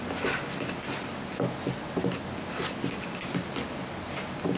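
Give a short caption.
Wooden knitting needles clicking lightly as stitches are worked, in faint, irregular ticks with the soft handling of the wool.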